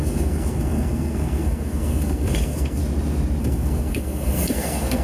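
Inside the cab of a moving VW T4 Transporter van: steady low rumble of engine and road noise, with a series of sharp rattles starting about two-thirds of the way in, several in quick succession.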